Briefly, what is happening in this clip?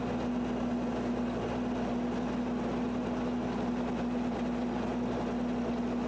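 Belarus MTZ tractor's diesel engine running steadily, first heard from inside the cab, with a strong steady hum.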